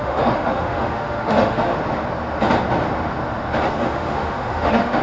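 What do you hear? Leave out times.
Kintetsu 1810 series electric train running at speed, heard from inside the passenger car: a steady rumble of wheels and running gear.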